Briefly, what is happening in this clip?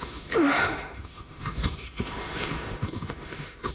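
Handling noise from a phone being picked up and carried: faint rubbing and rustling.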